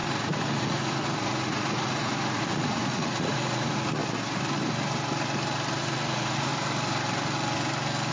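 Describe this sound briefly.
Kohler 25 hp gas engine running steadily as it drives a small feed mixer tumbling hay, with irregular sharp knocks and ticks from the mixer over the engine.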